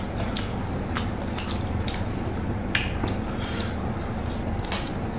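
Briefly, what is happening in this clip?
Close-up eating sounds: a metal spoon clinking and scraping on a brass tray of rice, with chewing, as many irregular sharp clicks over a steady low hum.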